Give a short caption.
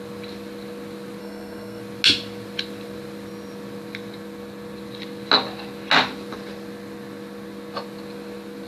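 Novelty lighters being handled and set down on a table: about a dozen sharp clicks and taps, scattered and sometimes in quick pairs, over a steady electrical hum.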